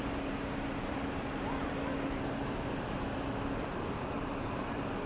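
Steady outdoor background noise with a constant low hum that stops a little before four seconds in.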